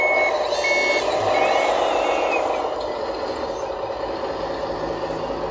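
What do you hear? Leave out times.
Radio-controlled Cat 980L wheel loader's sound module playing a diesel engine running, its note rising and falling as the machine works.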